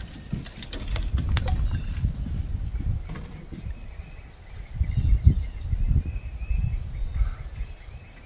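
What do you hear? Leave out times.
Outdoor field ambience: an uneven low rumble that rises and falls in gusts, with songbirds chirping faintly.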